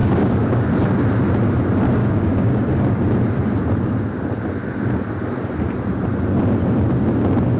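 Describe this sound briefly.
Steady loud outdoor rumble with a constant low hum beneath it, and a few brief hissy swells.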